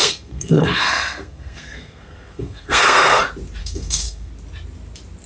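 A woman crying softly, with a few sniffs and shaky breaths; the loudest comes about two and a half seconds in.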